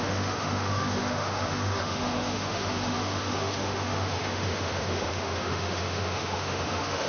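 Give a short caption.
Belt-driven processing machine running steadily, a V-belt spinning a large pulley on its shaft, with a constant low hum under dense mechanical noise.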